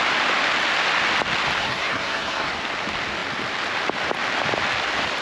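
Steady rain falling, with a few single drops ticking louder now and then.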